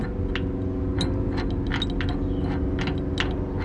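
Light metallic clinks from a steel wrench and latch hardware on a distribution transformer's steel tank: about a dozen irregular clicks as nuts and cover latches are worked loose.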